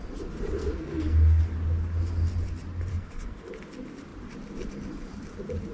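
A dove cooing softly in low repeated calls. A louder low rumble comes in about a second in and lasts about two seconds.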